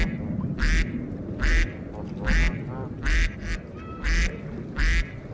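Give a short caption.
Duck quacking.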